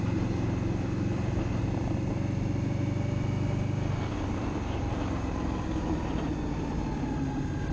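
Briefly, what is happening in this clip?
2018 Indian Scout Bobber's V-twin engine running through a stage 1 exhaust while riding.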